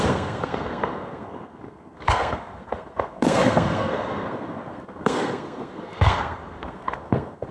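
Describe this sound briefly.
Aerial fireworks shells bursting in a steady series.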